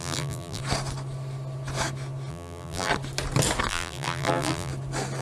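Handling noise from a camera being grabbed and moved: scattered knocks, clicks and rustles, thickest and loudest about halfway through, over a steady low electrical hum.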